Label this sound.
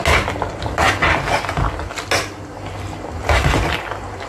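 ladle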